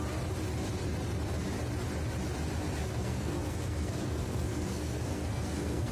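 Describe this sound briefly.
Motorcycles running inside a steel-mesh globe of death, their engines loud and continuous as the riders circle.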